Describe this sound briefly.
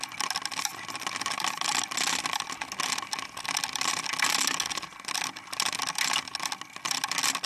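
Constant rattling and clatter over road noise from a mountain bike riding on pavement, heard through a camera mounted on the bike.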